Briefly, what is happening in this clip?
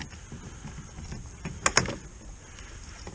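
Kayak on the water at night: a steady low wash of water noise, with a handful of short knocks against the hull or gear.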